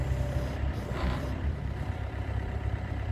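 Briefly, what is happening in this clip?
Engine of a small orange wheeled farm machine running steadily with a low drone, with a few brief clicks and knocks.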